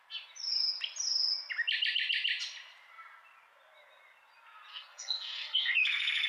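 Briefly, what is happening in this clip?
Small birds chirping and trilling in short, rapid phrases, in two bouts with a pause between them.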